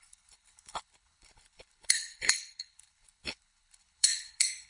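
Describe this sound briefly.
A metal spoon clinks against a glass bowl in three pairs of sharp taps.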